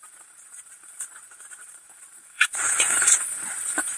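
Handling of a plastic sachet of instant ginger drink: quiet at first, then about two and a half seconds in a sharp click followed by about a second of crinkling as the packet is opened and tipped over a steel cup, with a few light ticks near the end.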